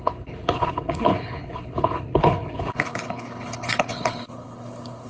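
Plastic measuring spoon tapping and scraping against a plastic mixing bowl in a string of short, sharp clicks as cornstarch is mixed into water for a thickening slurry.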